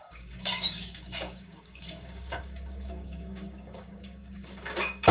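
Canned tuna tipped into a hot frying pan of tomato sauce, sizzling and spattering, over a steady low hum; a louder knock comes near the end.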